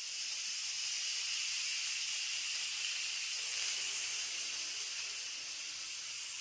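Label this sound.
pressure cooker valve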